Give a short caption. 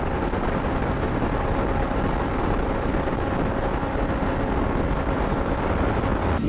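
Suzuki GSX-R600's inline-four engine running.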